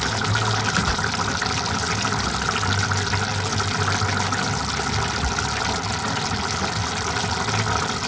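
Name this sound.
simmering sauce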